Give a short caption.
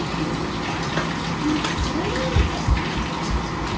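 Crappie deep-frying in hot oil in a pan, a steady sizzle with scattered small crackles over a low steady hum.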